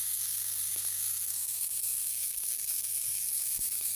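Cherry tomatoes frying in a pan over a gas flame: a steady high sizzle with scattered small pops, and one sharper tap near the end.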